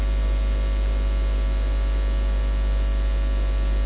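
Steady electrical mains hum, a low drone with a row of fainter steady tones above it, under a constant hiss; nothing else sounds.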